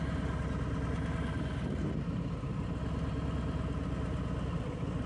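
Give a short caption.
Harley-Davidson touring motorcycle's V-twin engine running at low revs through slow, tight turns, held nearly steady with only slight rises in pitch now and then.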